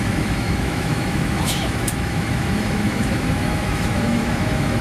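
Steady low rumble and hiss inside the cabin of a Boeing 787-10 airliner on the ground before takeoff, with faint snatches of the safety video's soundtrack and two brief clicks about one and a half seconds in.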